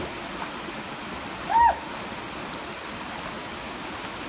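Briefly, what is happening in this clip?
Steady rush of a creek and small waterfall.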